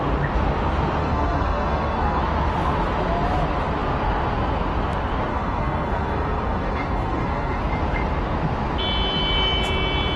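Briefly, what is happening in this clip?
Steady outdoor city hubbub, an even rumbling noise.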